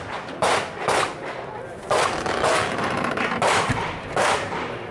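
Gunshots fired in quick pairs, about seven sharp cracks with roughly half a second between the shots of a pair, in the manner of handgun double-taps on a practical shooting stage.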